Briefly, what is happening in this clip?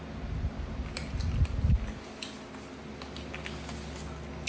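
A young macaque eating small green fruits at a table: faint scattered clicks and soft crunches of chewing and handling fruit.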